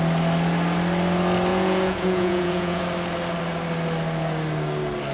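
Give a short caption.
Car engine heard from inside the cabin under hard acceleration.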